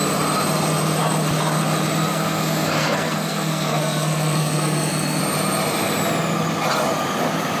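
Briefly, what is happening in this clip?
Hitachi ZX330LC hydraulic excavator working: its diesel engine runs steadily while the hydraulics whine, the pitch dipping and rising as the boom and bucket move under load, with scattered knocks from the bucket and soil.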